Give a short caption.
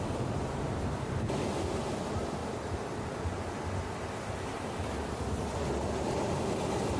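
Ocean surf breaking and washing up a sandy beach.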